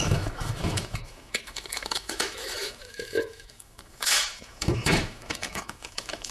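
Packing tape pulled off the roll and torn, among taps and rustles of a cardboard box being handled; the loudest is a short tearing rasp about four seconds in.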